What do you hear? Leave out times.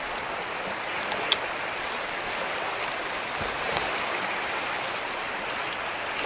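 Steady hiss of rain and running water.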